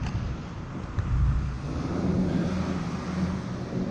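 City street traffic: a motor vehicle passes close by, its low engine drone building about a second in and holding steady, with wind on the microphone.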